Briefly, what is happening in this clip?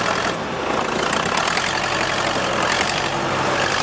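1974 Case backhoe's diesel engine running, holding a steady pitch for a long stretch.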